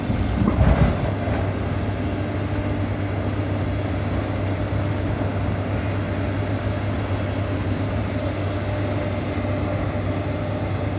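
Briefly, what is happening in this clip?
Diesel engines of two tracked excavators running steadily under load as they dig and push earth.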